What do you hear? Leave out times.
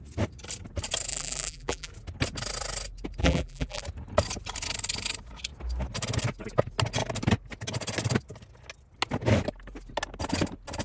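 Bolts on the face of a Waterway SMF pool pump motor being worked loose and backed out with a hand tool: repeated short metallic scraping strokes, with sharp clicks and knocks between them.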